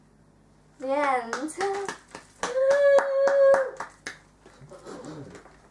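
A girl's voice making wordless sounds: a short gliding sound, then a held note of about a second, with sharp clicks in between. A fainter, lower voice follows near the end.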